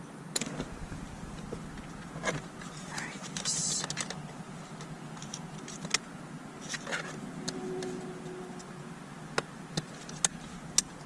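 Plastic clicks and rustling from hands working a wiring connector and pressing a switch into a car's plastic dashboard switch panel: scattered sharp clicks, with a brief scraping rustle about three seconds in.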